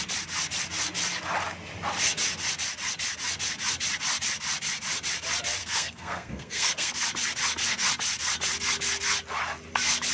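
Sandpaper wrapped around a flat block scrubbed quickly back and forth across the face of a brake disc: a fast, even run of scraping strokes with short breaks about one and a half, six and a half and nine and a half seconds in, stopping just before the end. The disc is being sanded clean of rust and glaze to restore braking grip.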